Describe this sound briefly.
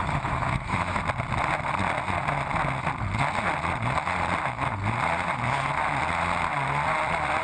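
Race boat's engine running hard at speed, heard onboard under the loud rush of spray and wind over the boat.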